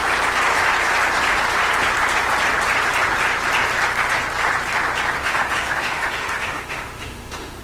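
Audience applauding, a dense patter of many hands clapping that tapers off about six and a half seconds in, with a few last scattered claps.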